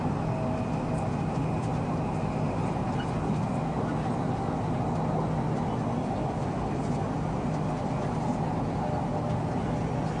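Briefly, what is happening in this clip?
Japanese-built Bangkok MRT Purple Line electric train running along the elevated track, heard from inside the car.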